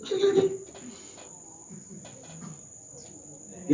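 A steady high-pitched whine holds one even pitch throughout, under a brief spoken word just after the start and a quiet pause with faint voice in the background.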